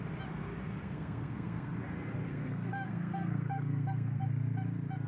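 Motorcycle engine running steadily while riding in traffic, with a repeated short high-pitched chirp about two to three times a second that grows louder about three seconds in.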